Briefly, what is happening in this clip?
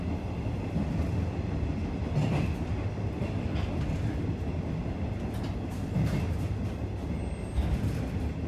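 Interior sound of a JR 105 series electric train in motion.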